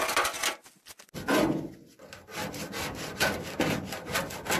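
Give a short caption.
Hand scraper scraping flaking paint off a tractor's sheet-metal body panel in quick repeated strokes.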